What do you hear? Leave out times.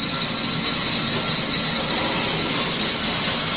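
Large band saw ripping an old timber beam lengthwise: a steady, unbroken high hiss of the blade cutting through the wood.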